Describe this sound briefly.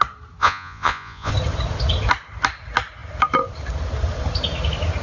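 Knife blade chopping into a wooden stick on a stump, cutting a V notch.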